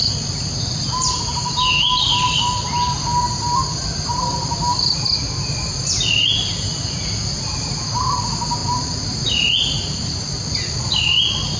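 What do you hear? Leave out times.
Steady high-pitched insect chorus, like crickets.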